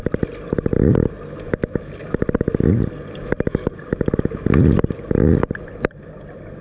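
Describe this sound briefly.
Pool water heard through a submerged camera.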